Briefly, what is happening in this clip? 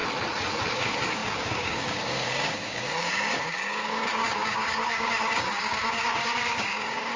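Countertop blender running, grinding fresh chhana curds into cheese cream.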